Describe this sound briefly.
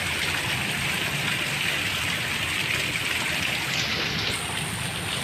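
Torrential rain pouring steadily onto hard paving, a dense, even hiss with no let-up.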